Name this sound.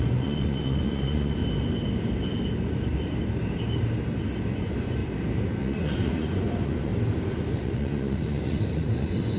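freight train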